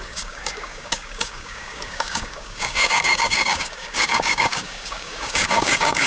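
Hand saw cutting through bamboo in quick, even back-and-forth strokes. The sawing starts about two and a half seconds in, breaks off briefly, and picks up again near the end, after a few light knocks at the start.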